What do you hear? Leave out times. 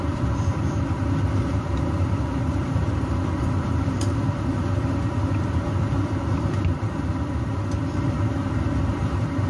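A steady machine hum with a few light clicks of metal utensils against a pan, one a little sharper late on.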